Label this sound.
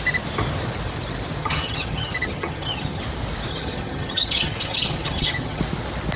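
birds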